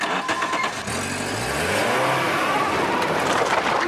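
A motor vehicle engine, revving up with a rising pitch about a second in, then running steadily and loudly.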